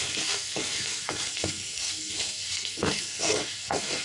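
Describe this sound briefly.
Boiled potatoes and onion masala frying in a granite-coated pot with a steady sizzle while a wooden spatula stirs and breaks them up, knocking irregularly against the pot.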